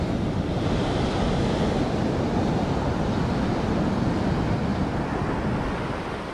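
Ocean surf breaking and washing up a sandy beach, with wind buffeting the microphone. The wash swells early on and eases off near the end.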